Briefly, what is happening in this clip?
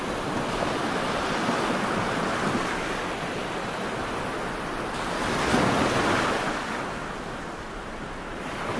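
Rushing water.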